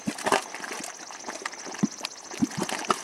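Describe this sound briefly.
Boiling mud pot bubbling: thick grey mud bursting in a steady, irregular run of short wet plops and pops as hot gas breaks through the surface.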